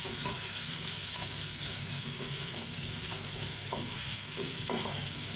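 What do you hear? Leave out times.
Chopped onion, ginger and garlic with turmeric frying in oil in a white-coated pan: a steady sizzle.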